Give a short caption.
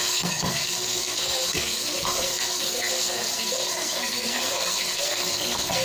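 A spoon clinking and a ceramic bowl knocking on the counter, with a plastic bag rustling, over a steady hiss.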